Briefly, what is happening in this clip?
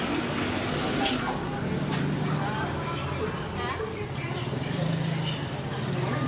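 Indistinct voices of people nearby over a steady low motor-vehicle engine hum from the street, with scattered light clicks and knocks.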